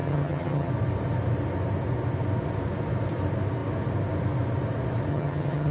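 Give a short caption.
Steady low mechanical hum of a running fan in a small kitchen, with a few faint light clicks.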